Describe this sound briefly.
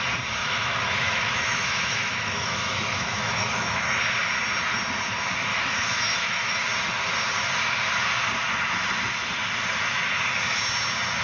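Boeing 737-300's CFM56-3 turbofan engines running at taxi power as the airliner taxis and turns: a steady rush with a thin high whine on top.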